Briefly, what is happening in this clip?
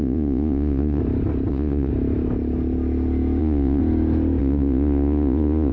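ATV engine running at a steady cruising speed while riding a dirt trail.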